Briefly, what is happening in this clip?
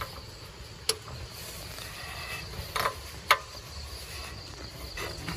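About five sharp metallic clicks and taps of an open-end wrench on the line fittings of a John Deere 5610 tractor's diesel injection pump, loosening the nuts to bleed air from the fuel system.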